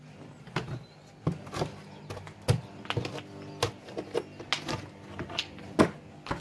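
About a dozen irregular sharp knocks and clatters as stiff cardboard desk panels are kicked, lifted and knocked about, and small parts drop onto stone paving slabs.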